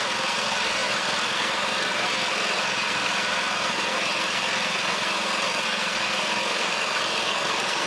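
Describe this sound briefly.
Kubota four-row riding rice transplanter's engine running steadily close up as the machine works the paddy.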